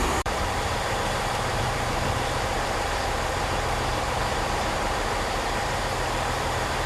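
A train's engine running steadily, a low even hum under a wash of noise, with a brief break in the sound about half a second in.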